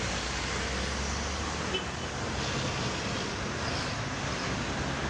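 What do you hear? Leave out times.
Steady, loud rushing noise like road traffic.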